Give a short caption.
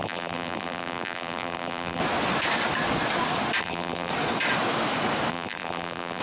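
Steady rush of hurricane wind and rain.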